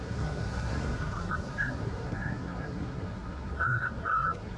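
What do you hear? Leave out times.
A person whistling two short phrases of a tune.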